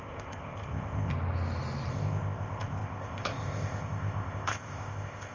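Handling noise as cables and a cut cable tie are worked free by hand at a scooter's stem: rubbing with a few light clicks, the sharpest near the end, over a steady low hum.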